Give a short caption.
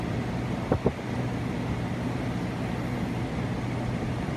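Saijo Denki air conditioner condenser running steadily: a low, even hum under the rush of air from its plastic-bladed fan, with scattered brief pops.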